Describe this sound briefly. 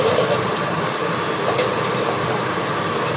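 A steady hum and hiss from a steel pot of water heating toward the boil on an induction cooktop, with a few faint clicks as the steel lid is handled.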